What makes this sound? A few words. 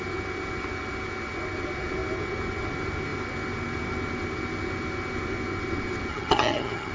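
court ambience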